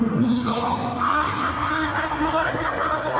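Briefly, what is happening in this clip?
A basketball bouncing on a wooden gym court during play, under a commentator's almost continuous talk.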